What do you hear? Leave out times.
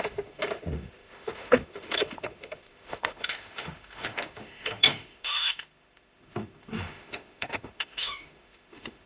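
Hand tools and steel suspension parts being worked on a car's front suspension: irregular clicks, knocks and scrapes.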